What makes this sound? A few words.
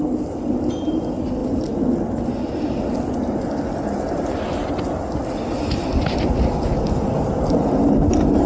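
ambient rumble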